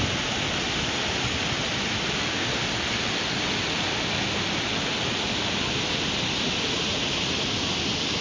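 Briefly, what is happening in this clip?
Fountain jets splashing into a pool.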